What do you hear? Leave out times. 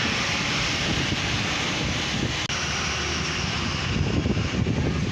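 Steady rush of wind and road noise from a moving bus, with a low engine rumble underneath, heard from a seat by the window.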